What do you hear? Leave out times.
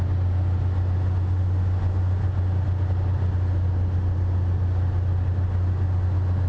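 Cessna T-41's 210 hp engine and constant-speed propeller droning steadily, heard inside the cockpit with airflow noise over the cabin.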